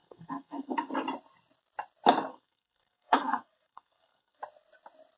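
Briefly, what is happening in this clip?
Flat metal spatula scraping and knocking against an iron tawa in about six short strokes, turning pieces of fish as they shallow-fry.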